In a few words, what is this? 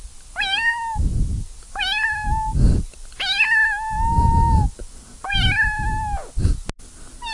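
cat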